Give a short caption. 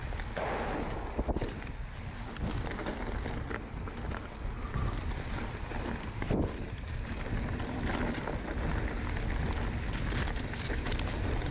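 ProPain Tyee enduro mountain bike riding a dirt trail: tyres rolling over the ground with frequent knocks and rattles from the bike over roots and bumps, and wind rumbling on the microphone.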